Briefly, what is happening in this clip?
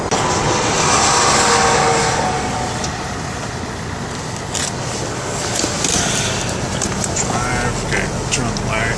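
Steady low rumble heard from inside a car stopped at the roadside, with highway traffic going by.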